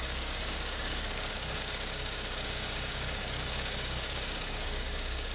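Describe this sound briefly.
2012 Cadillac SRX's GM 3.6-litre direct-injection V6 idling steadily while warming up after a cold start, heard close up in the engine bay.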